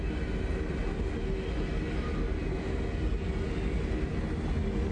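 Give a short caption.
Freight train passing, with a steady rumble of wheels rolling on the rails.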